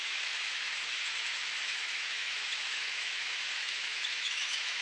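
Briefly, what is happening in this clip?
HO scale model passenger train running on its track: a steady high whirring hiss from the locomotive's motor and the cars' wheels rolling on the rails, with a few faint clicks.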